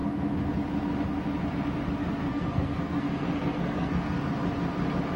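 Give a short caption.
A passenger ship's engine running with a steady, unchanging drone, over a steady rushing noise, heard from the open deck.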